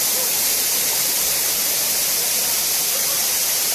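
Fast, shallow stream water rushing and splashing over rocks in a steady, loud rush.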